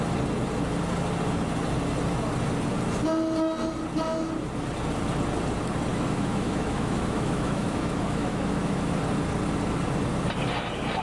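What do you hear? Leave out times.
Slow-moving diesel train running with a steady low rumble of engine and wheels on the track.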